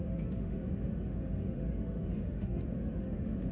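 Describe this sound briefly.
Steady low rumble of a car idling, heard from inside the cabin.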